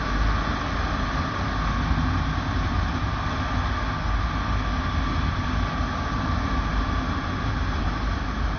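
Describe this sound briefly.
Motorcycle engine and wind noise heard from on the bike.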